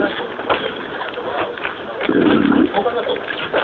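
Newborn puppies nursing: faint suckling clicks and smacks, with one low wavering whimper or grunt about two and a half seconds in.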